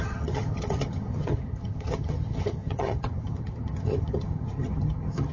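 Hands handling a thick power cord, wiring and a plastic housing: scattered light clicks and taps, with one sharper knock about a second in, over a steady low hum.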